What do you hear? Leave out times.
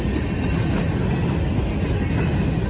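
Covered steel coil cars of a slow CSX freight train rolling past on the rails: a steady rumble of wheels on track with scattered faint clicks.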